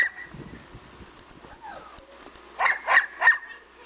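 A dog barking: one bark just after the start, then a run of three quick barks near the end.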